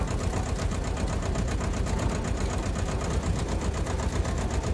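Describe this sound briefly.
Small single-cylinder engine running steadily at idle with a fast, even pulse.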